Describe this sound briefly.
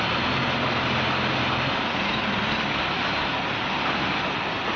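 Diesel engines of two ACE hydra cranes running under load as they lift a transformer, louder in stretches, with workers' voices calling out now and then.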